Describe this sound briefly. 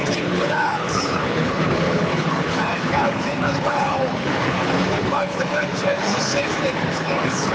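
Several banger race cars' engines revving together, their pitches rising and falling over one another as the cars race and jostle round the track.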